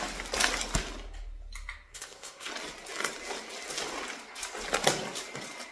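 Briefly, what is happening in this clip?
Irregular rustling and crinkling of something being handled close to the microphone.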